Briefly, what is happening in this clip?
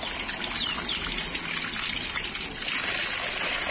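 Water trickling and dripping into a bucket as cleaned fish pieces are lifted out of it and laid in a pot, with a steady high hiss behind.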